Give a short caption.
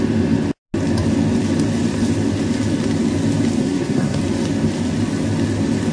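Ground spice paste of shallots, garlic, dried shrimp and chilli sizzling as it fries in oil in a wok and is stirred with a spatula, over a steady low hum.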